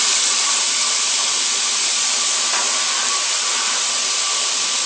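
Diced onions sizzling in hot oil in a stainless steel skillet: a steady hiss that eases off slightly.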